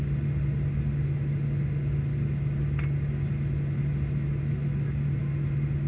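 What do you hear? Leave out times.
Steady low drone of a jet airliner's cabin, its engines idling and air-conditioning running while the aircraft sits stopped.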